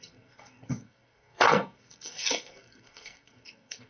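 Trading cards being handled: a few soft clicks and rustles, one sharp tap about one and a half seconds in, and a short rustle of cards sliding just after it.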